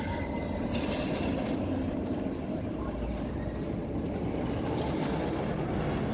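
Steady rumbling roar of a steel roller coaster train running along its track, swelling about half a second in and again near the end.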